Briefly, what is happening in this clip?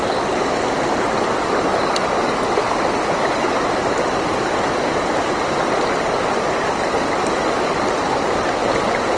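Shallow, fast river running steadily over rocks and around boulders: an even rushing of water.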